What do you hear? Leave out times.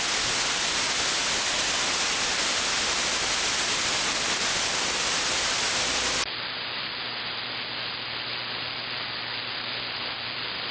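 Receiver static from an RTL-SDR dongle tuned to an empty frequency.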